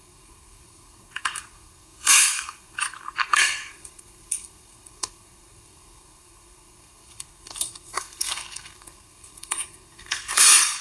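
Hard plastic snapping and clicking as a plastic toy case is opened and closed and handled. There are two loud sharp snaps, about two and a half seconds in and near the end, with a few smaller clicks and taps between them.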